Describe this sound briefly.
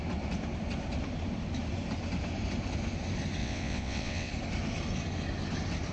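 A Bangladesh Railway EMD diesel locomotive and its string of passenger coaches running past at close range, a steady rumble of wheels on rail with clickety-clack.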